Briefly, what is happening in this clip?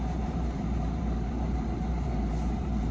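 Steady hum and rumble inside the cab of a JR 313 series electric train.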